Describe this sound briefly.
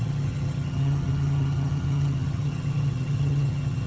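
Rotax piston aircraft engine running steadily, heard from inside the cockpit.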